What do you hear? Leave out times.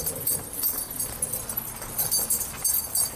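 Claws of several small dogs clicking irregularly on a hard concrete floor as they trot along, with light metallic jingling.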